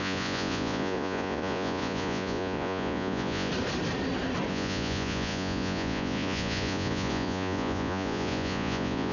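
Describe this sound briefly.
Freight train cars rolling past close by, steel wheels clattering over the rail joints in a steady loud run.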